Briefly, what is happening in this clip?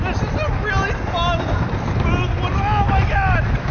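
Timberhawk wooden roller coaster train running over its wooden track with a steady low rumble, while riders whoop and scream again and again in short rising and falling cries.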